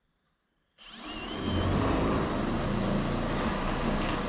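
Power drill working into the carport's sheet-metal roof edge. It starts suddenly about a second in, its motor whine rising quickly as it spins up, then running at a steady speed.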